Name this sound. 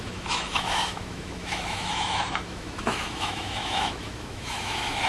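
brush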